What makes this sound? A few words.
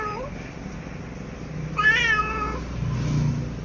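cat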